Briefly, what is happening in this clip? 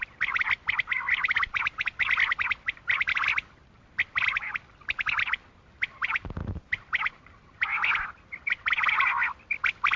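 Common quail calling over and over in quick, short, clipped notes with brief gaps between bursts, played as a lure call for drawing in male quail.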